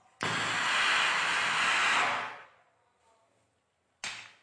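Acetylene jet from a homemade calcium carbide gas torch hissing steadily under pressure, starting abruptly and dying away after about two seconds. Near the end there is a short, sudden burst.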